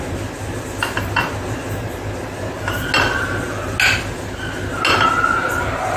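Besan laddoos being set one by one into a cut-glass serving bowl: five light knocks against the glass, the later ones with a short ring after them, the loudest about four seconds in.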